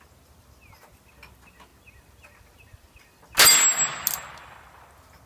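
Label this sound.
gunshots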